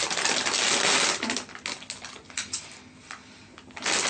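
Plastic candy packaging crinkling and rustling as it is handled, densest in the first second and a half, then a few light clicks and a short lull before the crinkling starts again near the end.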